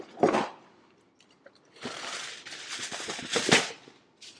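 A sheet of aluminum foil being pulled off the roll and torn off: a crinkling rustle lasting about two seconds, with a louder rip near the end.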